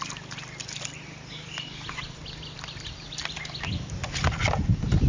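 Wet mud and shallow water squelching and splashing under working hands, with scattered clicks and faint bird calls behind. A loud low rumble builds about four seconds in.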